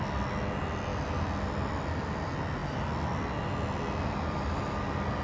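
Ceenwes low-noise cordless pet clippers running with a steady hum as they shear through a dog's thick curly coat.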